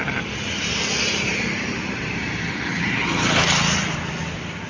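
A motor vehicle driving past on the adjacent road: a steady engine hum with tyre and road noise that swells to a peak about three and a half seconds in, then fades.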